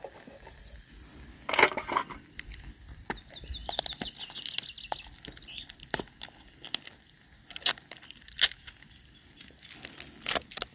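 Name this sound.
camp cookware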